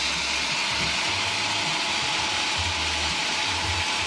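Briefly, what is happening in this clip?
Sawmill drive engine running steadily, turning the bandsaw through a bank of V-belts.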